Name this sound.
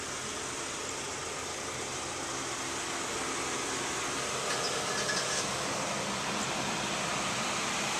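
car engine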